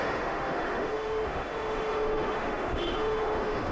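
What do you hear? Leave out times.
Street traffic: passing motorbike and car engines over steady road noise.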